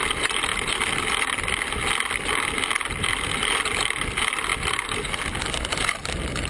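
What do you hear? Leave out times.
Mountain bike rolling fast down a loose gravel track: a steady rush of wind and tyre noise over stones, with the bike's frame and parts rattling over the bumps.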